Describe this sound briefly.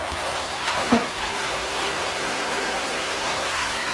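Shower head spraying a steady stream of water onto a wet puppy and into a plastic basin of water.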